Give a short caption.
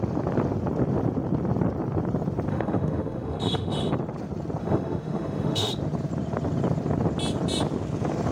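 Motorbike riding along a road: steady engine and wind rush on the microphone.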